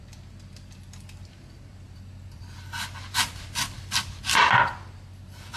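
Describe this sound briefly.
A kitchen knife slicing through a Korean radish, about twenty cuts each ending in a knock on the cutting board.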